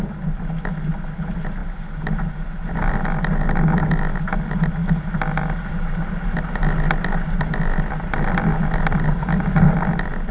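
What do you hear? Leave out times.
Off-road vehicle driving along a muddy, rutted track.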